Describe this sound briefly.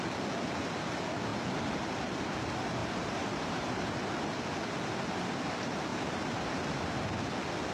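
Steady rushing of a swollen, muddy river in flood, its fast torrent running loud and unbroken.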